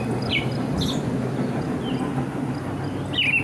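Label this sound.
train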